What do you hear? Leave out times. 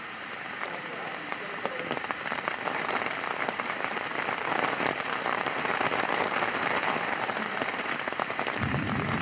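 Steady rain falling, an even hiss.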